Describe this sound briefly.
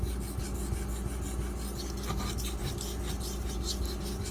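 440C steel knife blade scraped back and forth across a slurry-covered 4000-grit Nubatama Ume waterstone in repeated sharpening strokes, over a steady low background hum.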